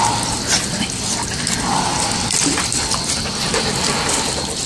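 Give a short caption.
Light splashing and lapping of swimming-pool water as a small dog paddles, with scattered small drips and splashes.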